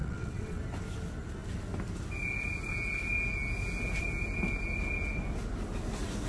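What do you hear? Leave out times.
Metro train rumbling steadily at the platform and in the carriage.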